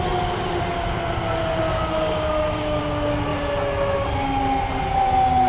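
Osaka Municipal Subway 66 series car's Mitsubishi GTO-thyristor VVVF inverter (Hitachi design) whining in several tones that fall slowly in pitch as the train slows, jumping back up once about four seconds in, over steady rail running noise.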